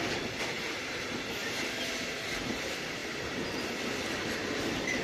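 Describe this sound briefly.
Container freight train wagons rolling past, a steady rumble and clatter of wheels over the rails.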